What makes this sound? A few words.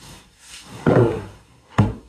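wood knocks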